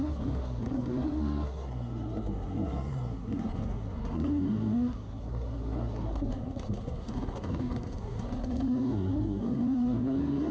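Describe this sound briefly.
Dirt bike engine under way on a trail, its pitch rising and falling again and again as the throttle is opened and closed.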